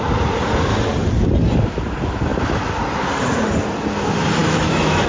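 A convoy of Toyota Land Cruiser SUVs drives past close by. Engines and tyres swell loudest about a second in as one vehicle passes, and the next vehicle's engine hum follows, with wind buffeting the microphone.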